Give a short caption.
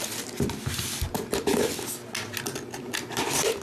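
Plastic shrink wrap being torn and crinkled off sealed trading-card boxes, in irregular bursts of crackling, with a few sharp clicks from handling.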